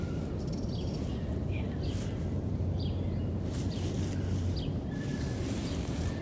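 Small birds chirping outdoors, short high notes that sweep downward, repeated every second or so over a steady low rumble.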